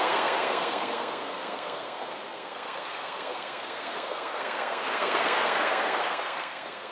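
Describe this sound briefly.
Heavy sea surf breaking over rocks and concrete tetrapods.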